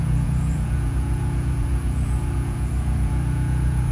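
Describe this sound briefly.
A steady low engine or motor hum runs throughout.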